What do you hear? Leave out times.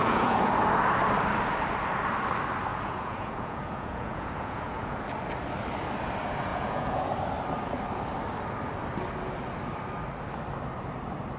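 Street traffic.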